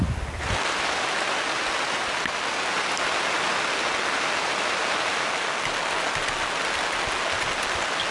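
Heavy rain falling steadily as an even, dense hiss, starting abruptly about half a second in, with one sharp tap of a drop or knock a couple of seconds later.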